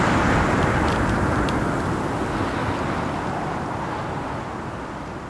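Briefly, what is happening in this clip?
Steady rushing wind, swelling and easing.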